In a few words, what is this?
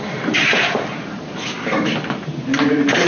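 walker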